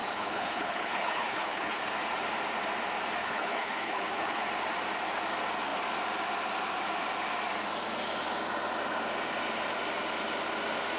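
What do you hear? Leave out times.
Van's RV-9 light aircraft in flight, heard from inside the cockpit: the steady drone of its piston engine and propeller, mixed with rushing air, unchanging throughout.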